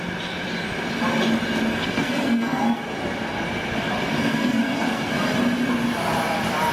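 Passenger train coaches rolling steadily past, wheels and bogies running on the rails.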